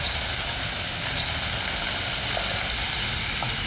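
Mixed mushrooms and chopped onion frying in olive oil in a stainless steel pan, a steady sizzle.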